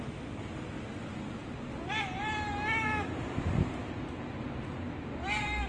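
Domestic cat meowing twice: a long meow about one and a half seconds in, then a shorter one near the end.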